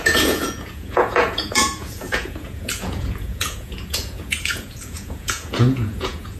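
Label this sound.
cutlery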